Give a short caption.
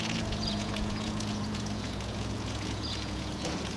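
Soft, steady fizzing crackle of thick car-wash foam, its bubbles popping as it slides down the truck's paint.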